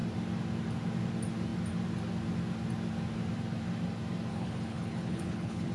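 Steady low mechanical hum, with a few faint ticks about one and a half seconds in and again near the end.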